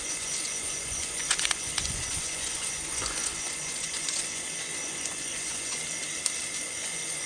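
Steady high buzzing hiss of thousands of beetles swarming on a tree, sounding like a swarm of bees. A few faint clicks come about one and a half seconds in.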